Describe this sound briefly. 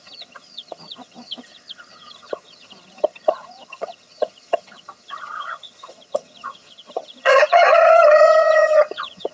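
Chicks peeping continually in short, high, falling notes, with hens giving short clucks now and then.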